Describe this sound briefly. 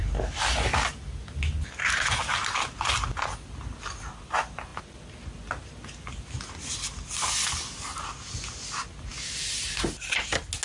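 Paper handling close up.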